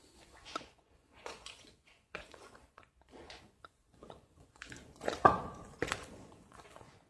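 Footsteps crunching over debris on a littered floor, an irregular series of crunches with one louder crunch about five seconds in.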